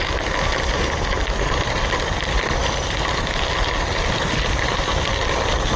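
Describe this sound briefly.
Bicycle tyres rolling over a gravel trail, a steady crunching crackle of small stones under the wheels, over a low rumble.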